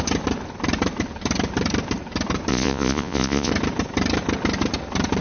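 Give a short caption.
Aircraft engine running with a fast, even firing beat.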